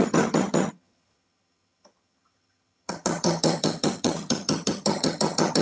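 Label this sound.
hammer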